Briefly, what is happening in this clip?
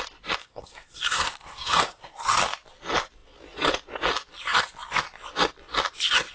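Close-miked crunching and chewing of coloured ice sticks: a fast, unbroken run of sharp cracks as pieces are bitten off and ground between the teeth.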